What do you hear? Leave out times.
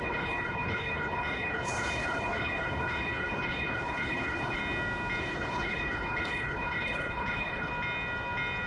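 Railroad grade-crossing warning bell ringing continuously, the signal that a train is approaching, over a steady low rumble.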